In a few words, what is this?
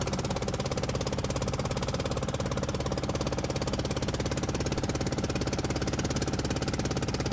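engine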